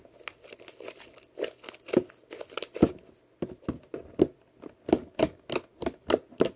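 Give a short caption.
Thick blue slime being squeezed, stretched and poked by hand, giving sharp popping and crackling clicks as air pockets burst in it.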